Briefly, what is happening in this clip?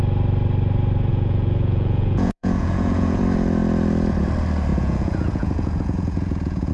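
Honda CRF150R dirt bike's single-cylinder four-stroke engine running under way at a steady, even pitch, heard close up from the bike.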